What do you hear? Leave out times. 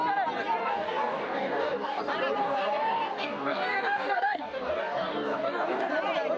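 Crowd chatter: many people's voices overlapping in a steady hubbub.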